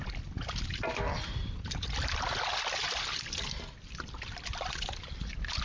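Hands splashing and groping in shallow muddy water while catfish thrash, in short wet slaps and splashes, with a longer, louder burst of splashing about halfway through.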